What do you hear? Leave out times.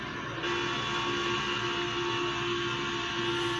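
Stock car engines at racing speed, heard from an in-car camera on a television broadcast and played through the TV's speaker.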